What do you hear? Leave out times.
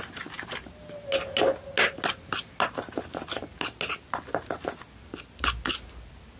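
Metal spoon stirring a thick creamy paste in a ceramic bowl, clicking and scraping against the bowl's sides in quick, irregular strokes.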